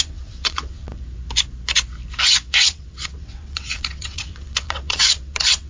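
Diamond sharpening stone scraped by hand in short strokes along the rusty blades of a pair of metal snips, two or three strokes a second with a brief pause about half a second in.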